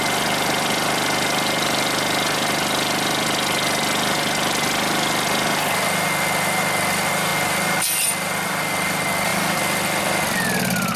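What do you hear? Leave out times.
Honda EU2000i inverter generator running with a flexible corrugated hose on its muffler outlet. The exhaust blowing through the hose makes a steady high whistle over the engine hum.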